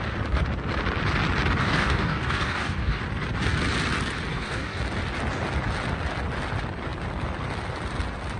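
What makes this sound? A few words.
jet engine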